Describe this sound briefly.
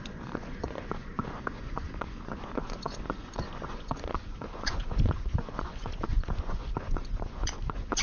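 A Missouri Fox Trotter's hooves beating on a paved road in a quick, steady run of clip-clops as the horse moves out.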